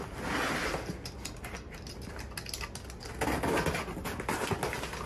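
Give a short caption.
A small knife cutting packing tape on a cardboard box.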